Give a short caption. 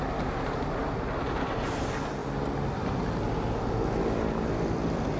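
Steady low rumble of a ro-pax ferry's diesel engines as it manoeuvres in harbour.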